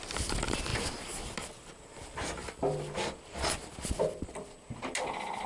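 Metal knocks and clunks from the hatch and fittings of a Saladin armoured car as someone climbs into the driver's compartment. About five seconds in, a steady rapid ticking starts up and keeps going.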